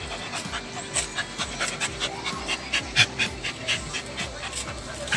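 Dogs play-wrestling, with faint quick panting breaths coming in short, irregular strokes several times a second.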